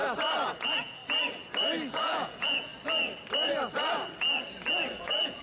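Mikoshi bearers shouting a rhythmic "wasshoi" chant in unison, about two loud shouts a second, keeping step as they carry the portable shrine.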